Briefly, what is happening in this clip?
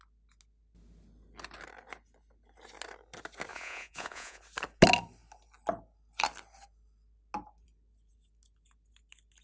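Small plastic containers being handled and opened: rustling and light taps.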